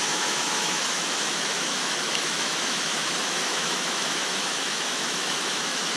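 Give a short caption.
Muddy flash-flood water rushing through a desert wash after a thunderstorm, a steady, unbroken rush.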